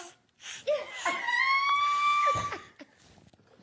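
A person's laughter breaking into a high, held squeal lasting about a second and a half.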